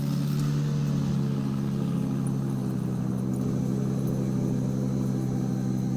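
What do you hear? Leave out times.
A motor running steadily, a low drone whose pitch wavers slowly up and down, like an engine idling.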